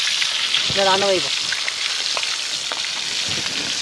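Steamed mutton pieces deep-frying in hot oil in a wide iron kadai, being roasted crisp: a steady sizzling hiss with scattered crackles, as a slotted steel ladle stirs them. A short pitched, voice-like sound cuts in about a second in.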